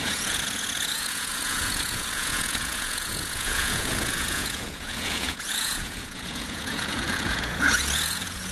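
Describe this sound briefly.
HSP RC buggy heard from on board while driving on asphalt. Its motor whines up and down in pitch with the throttle over steady tyre and wind noise.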